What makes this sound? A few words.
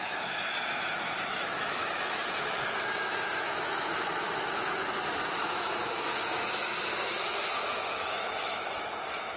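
jet airliner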